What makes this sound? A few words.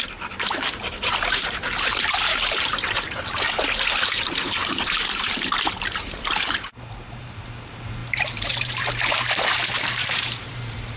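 water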